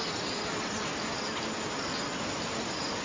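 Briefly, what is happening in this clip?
Insects calling.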